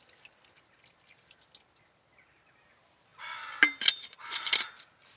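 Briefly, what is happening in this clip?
A few clicks and knocks of things being handled, a faint pour of liquid from a stainless steel bottle into a pot.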